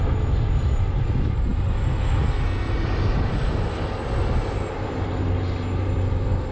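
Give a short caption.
Diesel engine of a steel-wheeled landfill compactor working steadily, with a high whine that wavers slowly in pitch over a lower engine tone that rises and falls a little.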